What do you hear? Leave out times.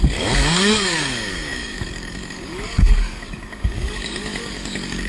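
Top-handle two-stroke chainsaw running.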